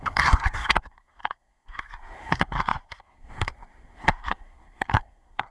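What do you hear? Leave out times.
Camera handling noise: the microphone rubbing and scraping against clothing, with irregular clicks and knocks and short rustling bursts.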